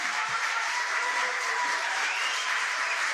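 Theatre audience applauding, steady clapping.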